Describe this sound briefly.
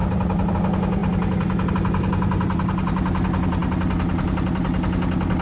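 Small fishing boat's engine running steadily under way, with the wash of the hull through the water.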